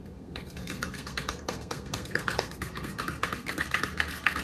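A small spatula stirring acrylic wall paint in a plastic cup, mixing in freshly added drops of green colorant. It makes a faint, fast run of clicks and scrapes against the cup, starting about half a second in.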